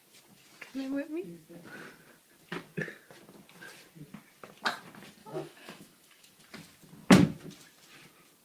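Short vocal sounds from a small puppy and the people greeting it, among scattered knocks and clicks, with one sharp thump about seven seconds in that is the loudest sound.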